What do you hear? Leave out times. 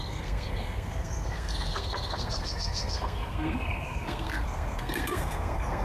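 Outdoor forest ambience cut together in sections: birdsong over a low rumble.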